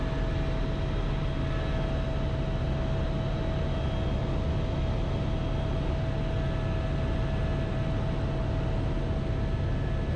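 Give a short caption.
Helicopter engine and rotor running steadily in flight: a loud, constant drone with a low rumble and a steady whine above it.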